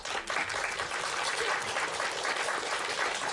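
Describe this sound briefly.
Audience and children applauding: dense clapping that starts suddenly and holds steady.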